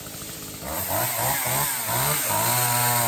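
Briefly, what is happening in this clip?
Chainsaw revving up and down again and again as it cuts through the stems of an overgrown shrub-tree.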